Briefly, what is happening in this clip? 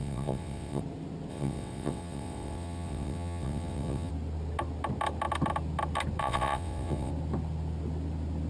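A steady low hum with faint scattered ticks.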